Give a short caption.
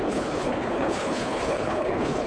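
Subway train in motion, heard from inside the car.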